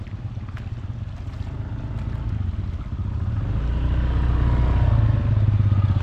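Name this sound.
vehicle engine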